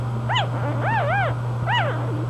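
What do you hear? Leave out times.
Newborn English bulldog puppy squeaking: about seven short, high cries, each rising and falling in pitch, over a steady low hum.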